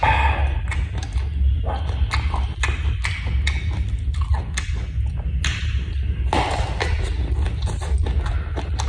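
Close-up eating sounds: a person chewing soft eggplant with wet mouth smacks and small clicks, now and then, over a steady low hum.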